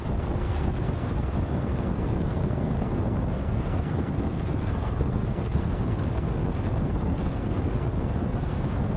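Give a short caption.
Steady wind rushing over the microphone of a wing-mounted camera on a weight-shift microlight trike in cruising flight, with the trike's pusher engine and propeller running evenly underneath. The level holds unchanged throughout.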